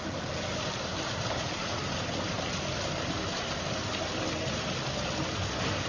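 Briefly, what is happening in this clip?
Waterfall pouring over rockwork: a steady, unbroken rush of splashing water.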